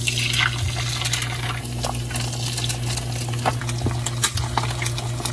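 Eggs frying in oil in a nonstick frying pan, sizzling with many sharp crackles and pops over a steady low hum.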